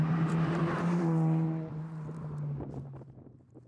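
Mazda RX-7 FC3S with its twin-rotor rotary engine driving past at a steady note. It is loudest in the first second and a half, then fades away.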